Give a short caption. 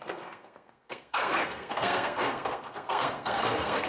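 Aluminium grille shell of a Ford F100 clattering and scraping against the truck's bare front sheet metal as it is lifted and set in place.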